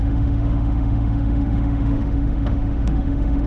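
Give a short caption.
Bobcat E42 mini excavator's diesel engine running steadily under work, a constant loud drone.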